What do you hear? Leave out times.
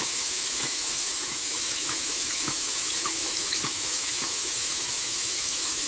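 Steady, high-pitched hiss of night-time bush ambience.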